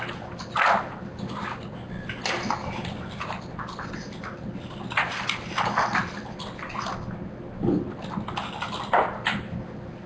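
Typing on a computer keyboard: irregular keystroke clicks, with louder clacks about a second in and near the end.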